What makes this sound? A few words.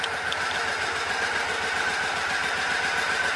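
motorcycle engine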